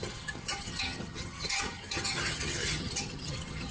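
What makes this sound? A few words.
frying food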